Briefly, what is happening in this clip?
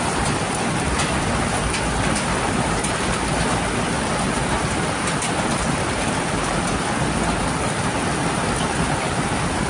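Heavy tropical rain falling in a steady downpour, an even hiss with scattered drops ticking on nearby surfaces.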